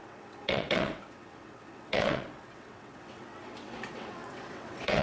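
A few sharp kitchen knocks, about half a second in, a strong one a little over one and a half seconds in, and more near the end, as sour cream is spooned from its tub into a plastic mixing bowl. The knocks come from the spoon and tub against the bowl and the wooden table.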